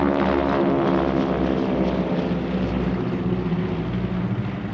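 Three North American T-6/SNJ Texans in formation passing overhead, their 600-horsepower Pratt & Whitney R-1340 radial engines and propellers running together in one droning, rasping sound. It is loudest about a third of a second in, then fades slowly as the formation pulls away.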